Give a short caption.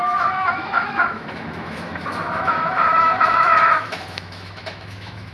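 Caged white laying hens calling.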